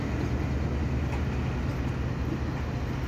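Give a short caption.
Pakistan Railways GEU-20 diesel-electric locomotive pulling away, its diesel engine running loud and steady as it passes close.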